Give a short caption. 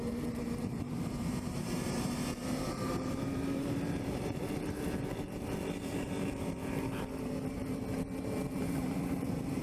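Yamaha XJ6's inline-four engine riding under way.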